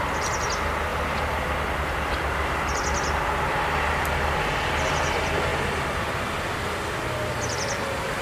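Steady rushing noise with a low hum, broken about every two seconds by a short burst of rapid high-pitched ticks.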